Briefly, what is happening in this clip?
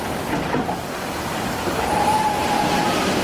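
Istobal M'Start rollover car wash running: rotating brushes scrubbing a car's body under water spray, a steady rush of brush and water noise with a low motor hum.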